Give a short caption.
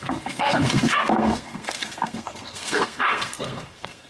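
Seven-week-old Australian Shepherd puppies barking in play.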